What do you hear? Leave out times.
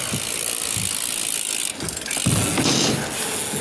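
BMX bike rolling on the skatepark ramps, its rear freewheel hub clicking quickly as the rider coasts, with tyre noise on the riding surface.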